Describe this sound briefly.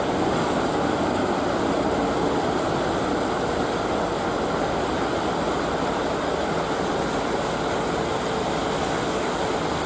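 Steady wash of ocean surf breaking on the shore, with wind buffeting the microphone.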